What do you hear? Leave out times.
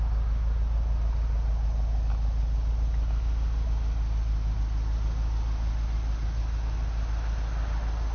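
The 2006 Jeep Grand Cherokee SRT8's 6.1 Hemi V8 idling with a steady low rumble that slowly grows fainter.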